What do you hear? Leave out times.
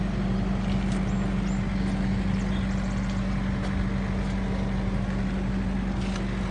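Heavy truck's Cummins ISX diesel engine idling, a steady, even low hum that holds unchanged throughout, with a few faint clicks.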